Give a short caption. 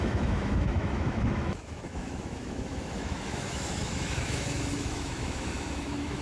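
Diesel engine of a Kobelco SK200 hydraulic excavator running steadily under digging load, mixed with passing road traffic.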